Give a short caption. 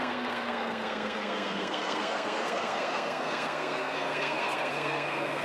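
RAF Boeing E-3D Sentry AWACS jet, with four turbofan engines, passing low overhead: a loud, steady jet roar. Both a low drone and a higher whine fall steadily in pitch as it goes past and away.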